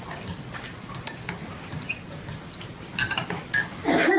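Metal spoons clinking lightly against glass tea cups, with a few sharper clinks a little past three seconds in. A brief voice comes near the end.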